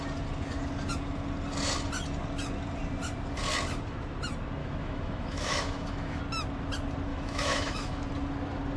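Steady low drone from the catamaran ferry's machinery, with short rasping squeaks that recur every one to two seconds.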